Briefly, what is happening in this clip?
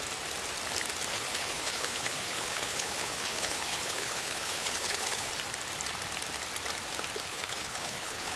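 Steady rain falling.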